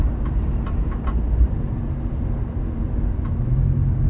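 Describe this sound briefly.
Jeep Grand Cherokee driving slowly over a sandy wash, heard from its hood.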